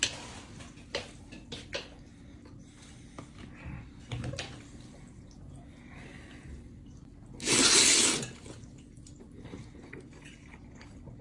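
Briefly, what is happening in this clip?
Chopsticks clicking against plates and bowls during a noodle meal, with a few loud slurps of noodles.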